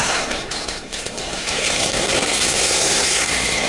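A chainsaw running and cutting through a tree trunk, growing louder towards the middle, with a sharp knock just after the start.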